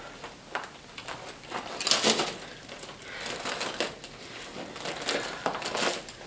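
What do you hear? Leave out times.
Irregular rustling and scuffling close by, as people handle a strap and shift their feet on a rubble-strewn floor.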